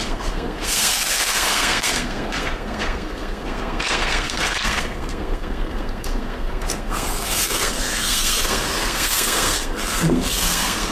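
Sheet of hybrid transfer paper rustling and sliding as hands position and smooth it on the press platen: a series of short, faint rustles, the longest about a second in.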